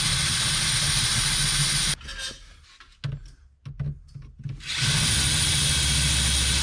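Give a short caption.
Cordless drill boring into the steering column's key-lock housing, drilling out the lock pin and spring so the steering wheel no longer locks.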